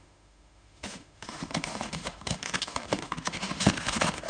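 About a second of near silence, then a cardboard box and its cardboard insert being handled: rustling and scraping with many small clicks.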